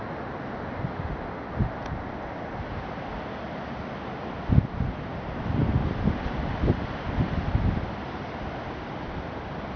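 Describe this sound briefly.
Surf breaking and washing on a sandy ocean beach, a steady wash of waves.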